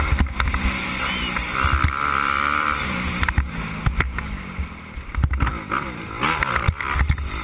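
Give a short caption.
Suzuki 250 motocross bike's engine revving hard on a dirt track, its pitch climbing and dropping over and over as the rider accelerates, shifts and backs off for turns.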